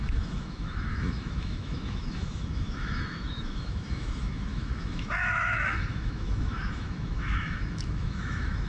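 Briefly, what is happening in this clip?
Animal calls.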